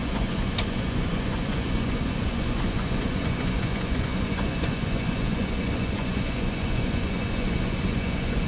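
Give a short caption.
Cassette gas stove burning steadily under a pot of water and vegetables, a steady rushing hum with occasional faint ticks as the pot heats.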